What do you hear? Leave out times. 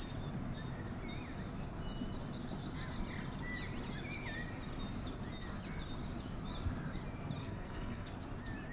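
Dawn chorus.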